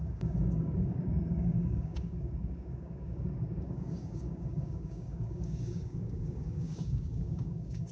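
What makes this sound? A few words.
car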